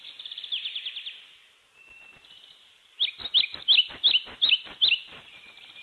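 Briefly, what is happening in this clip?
Small bird singing.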